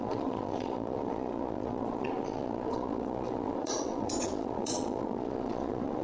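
Eating sounds from a person eating fish and rice with her fingers: a few short, sharp wet mouth smacks and clicks in the second half. These sit over a steady background hum.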